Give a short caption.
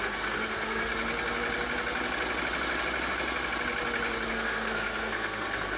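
Mercedes OM617 five-cylinder turbo diesel firing up at once and running at idle with diesel clatter, now that its glow plugs are getting power.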